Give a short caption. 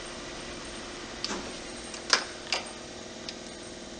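Cincinnati cylindrical grinder running with a steady hum, with a few light clicks as its controls are worked.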